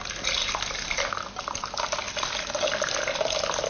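Hot bacon-and-vegetable stock poured from a pot through a wire-mesh sieve into a plastic measuring jug: a faint trickle and splash of liquid, with a steady filling tone from about a second in.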